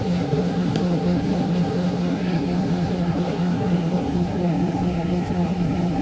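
Steady low mechanical hum with a fainter higher whine, over a constant wash of noise.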